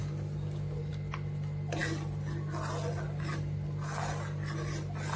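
Steel ladle scraping across the bottom of a pan, with repeated strokes about once a second, as milk with crumbled mawa is stirred while the mawa dissolves.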